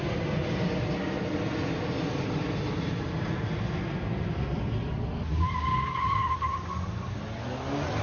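Twin-engine jet airliner climbing overhead, its engine sound slowly falling in pitch. About five and a half seconds in, after a cut, a car's tyres squeal briefly and its engine revs up, rising in pitch as it drives past.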